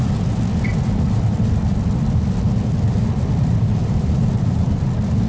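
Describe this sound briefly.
Steady low rumble of a car's engine and tyres on a rain-soaked highway, heard from inside the cabin, with a hiss of water over it.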